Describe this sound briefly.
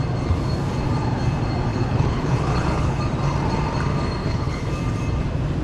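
Steady city street traffic noise: cars and motorcycles running along the road beside the sidewalk.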